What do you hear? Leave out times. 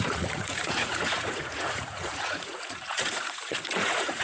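Sea water lapping and splashing against the hull of a drifting outrigger boat, with wind noise and a few light knocks scattered through.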